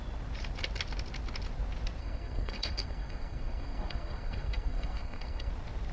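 A few scattered computer keyboard key clicks, one sharper about two and a half seconds in, over a steady low hum.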